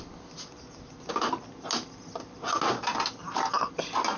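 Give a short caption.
Metal sockets and hand tools clinking and clattering in a tool chest drawer as hands rummage through it: a string of sharp metallic clinks.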